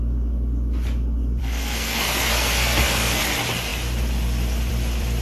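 Pork adobo pieces sizzling in a frying pan as they brown, a hiss that comes in about one and a half seconds in, over a steady low hum.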